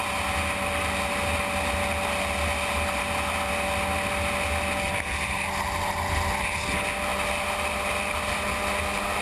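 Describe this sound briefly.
Sport motorcycle engine running at a steady cruise with the rush of riding at speed.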